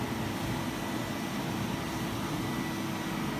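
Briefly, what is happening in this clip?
A 2001 Zelmer Wodnik 5 Profi System (619.5.B51E) washing vacuum cleaner runs steadily with a high whine while its carpet-washing nozzle is drawn over a rug.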